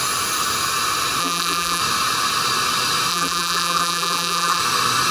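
Steady hiss of compressed air flowing through a leak-down tester into an engine cylinder and leaking out of it. The cylinder leaks about 20%, and the tank pressure feeding the test is dropping.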